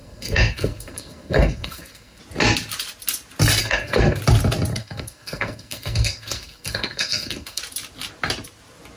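Pieces of tomato, onion and green chilli dropped one by one into a plastic food-chopper bowl, with a plastic basket being handled: a series of irregular light knocks and clatters.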